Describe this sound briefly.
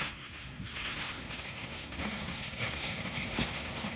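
Aluminium foil crinkling and rustling as it is pulled off the roll and pressed down around the rim of a metal cooking pot to seal it.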